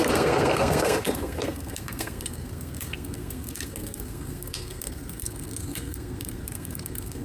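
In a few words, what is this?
frying oil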